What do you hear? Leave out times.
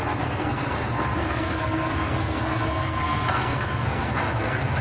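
Kurobe Gorge Railway narrow-gauge train running along the track: a steady rumble of wheels and rails, heard from an open-sided carriage.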